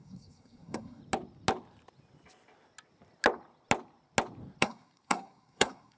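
Framing hammer driving big 30d ring-shank nails into a wooden truss and post: three quick blows about half a second in, then a steady run of blows about two a second, each with a short metallic ring.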